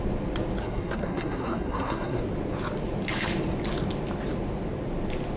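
Light clicks and scrapes of small aluminium flashlight parts being handled by hand, a few separate taps with the sharpest a little past three seconds in.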